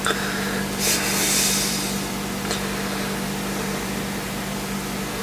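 Steady low hum with a faint hiss behind it, the room tone of the workbench, with a couple of faint ticks.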